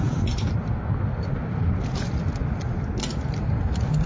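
Small loose plastic action-figure parts and weapons clicking and rattling against each other as a hand picks through them in a cardboard box: a few scattered clicks over a steady low rumble.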